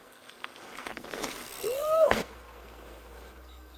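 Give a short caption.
Full-suspension mountain bike ridden along a dirt forest trail: knobbly tyres rolling over dirt.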